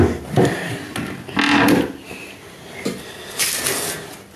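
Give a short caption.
Scattered knocks, bumps and rubbing against a cabinet and other furniture as things are handled.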